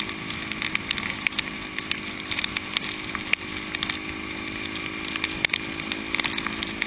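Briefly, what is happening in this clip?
Supermoto motorcycle engine running at a steady highway cruise, its pitch holding almost constant, mixed with wind rush and rain spattering on the camera.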